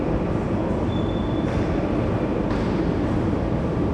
Messe Berlin - elevator area
Messe Berlin during Linux Day, hall 7, elevator area
Berlin, Deutschland